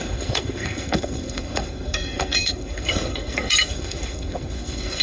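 A series of sharp metallic clinks, about five, some ringing briefly, around a steel flywheel ring gear being heated in a small wood fire before it is fitted.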